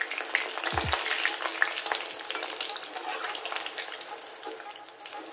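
Breadcrumb-coated potato balls deep-frying in hot oil in a wok: a steady crackling sizzle that fades near the end.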